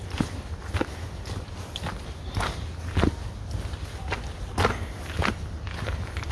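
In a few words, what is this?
footsteps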